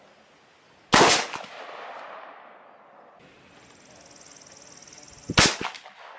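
Two sharp shots about four and a half seconds apart, the first about half a second in with a long echoing tail. The second, near the end, is the .50-calibre Dragon Claw big-bore air rifle firing a pellet.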